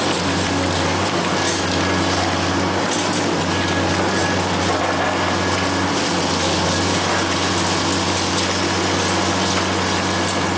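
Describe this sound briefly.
Demolition excavator's diesel engine and hydraulics running steadily, a constant low drone that shifts slightly a few times, while its concrete crusher jaws work the building's edge, with a few sharp cracks.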